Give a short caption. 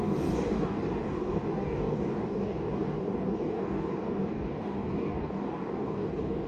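R68A New York City subway train running through a station at speed without stopping: a steady, loud rumble of wheels on rail, with a couple of brief sharp clicks.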